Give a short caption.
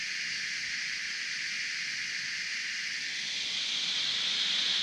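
Underground stream cascading down a narrow cave passage: a steady, hissing rush of water. Its tone and loudness shift abruptly a few times.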